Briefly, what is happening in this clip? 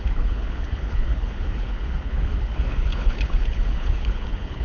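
Wind rumbling on the microphone over a steady hiss, with a few faint ticks.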